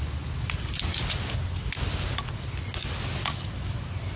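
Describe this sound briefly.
Wooden pestle pounding garlic cloves in a wooden mortar. A few scattered knocks come first.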